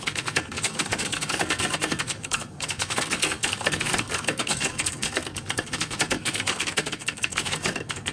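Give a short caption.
Fast, continuous typing on a mechanical keyboard: a dense stream of key clicks with a few short breaks.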